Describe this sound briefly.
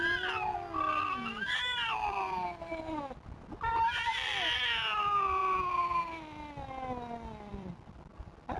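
A cat yowling in a territorial stand-off with an intruding cat: two long drawn-out yowls, the first wavering up and down in pitch.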